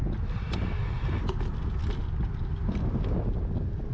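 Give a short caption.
Steady rush of wind and road noise on a moving rider's microphone, with street traffic and scattered short clicks and rattles.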